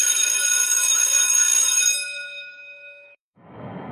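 A bright, bell-like ringing chime of many tones, held for about two seconds and then dying away over the next second or so. A steady background hiss fades in near the end.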